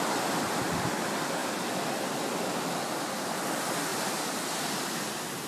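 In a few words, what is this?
surf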